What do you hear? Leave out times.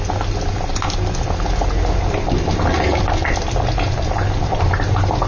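Thick paneer gravy bubbling faintly, with many small scattered pops and clicks while it is ladled from the pot into a serving bowl.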